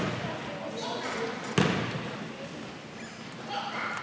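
A basketball bouncing twice on a gym floor, about two seconds apart, each bounce echoing through the gym.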